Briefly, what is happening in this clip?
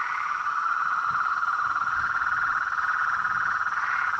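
Frogs calling in a dense, steady chorus at one pitch.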